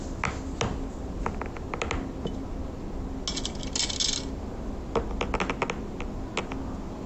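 Fingers tapping and handling a small flag-printed box with a wire handle: scattered light clicks and taps, with a denser scratchy clatter about three to four seconds in as the box and its lid are moved.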